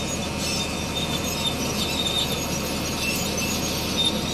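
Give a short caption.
Crawler bulldozer travelling, its diesel engine running steadily under a high squeal from the steel tracks that comes and goes.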